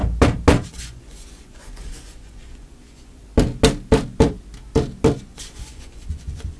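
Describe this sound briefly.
Parts of a Fantech Aero CG80 steel computer case being handled: sharp knocks and clatter of metal pieces.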